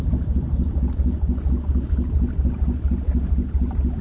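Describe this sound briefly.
Motorboat engine running steadily under way, a low, fast, even throb.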